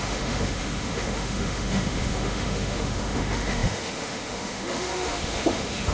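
Wind buffeting an outdoor microphone: a steady hiss over a low rumble that drops away suddenly about three and a half seconds in. A single sharp click about five and a half seconds in.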